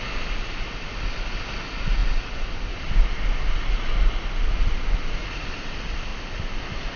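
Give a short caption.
Wind buffeting the microphone of a camera on a moving bicycle: a steady low rumble that comes and goes in gusts, over an even hiss.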